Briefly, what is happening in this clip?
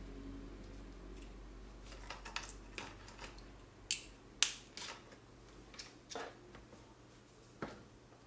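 Sharp plastic clicks and taps as the rear midframe of a Samsung Galaxy S3 Neo is pried off by hand, its clips snapping loose. About a dozen clicks come at irregular intervals.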